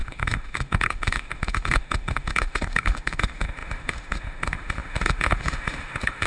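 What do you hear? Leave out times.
Mountain bike ridden over rough ground: a dense, irregular clatter of knocks and rattles from the tyres and bike, louder in stretches.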